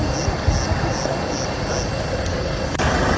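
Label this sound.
car engine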